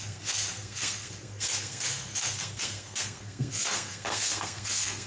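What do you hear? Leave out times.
Short grass hand broom swept in quick strokes across a cement floor.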